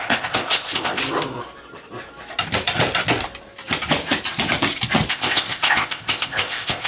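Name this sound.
dog scratching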